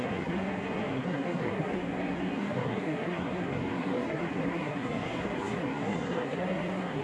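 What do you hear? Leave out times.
Steady cabin noise of an Airbus A380 in flight, from its engines and the airflow over the fuselage.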